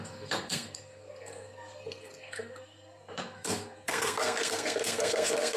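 A steel spoon clinking and scraping against a steel vessel of spiced water for golgappa: a few separate clinks at first, then quick, continuous clattering as it is stirred, from about three and a half seconds in.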